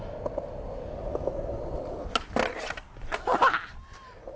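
Skateboard wheels rolling on concrete with a steady rumble, and several sharp clacks of a board on the concrete between about two and a half and three and a half seconds in.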